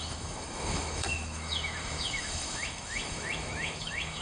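A bird chirping over and over in short, quick sweeping notes, with one sharp click about a second in, over a faint steady low hum.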